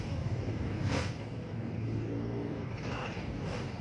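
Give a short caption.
Toyota Wigo hatchback on the move, heard from inside the cabin: engine and road noise, with the engine note holding steady and shifting in steps, and a few sharp knocks or thumps.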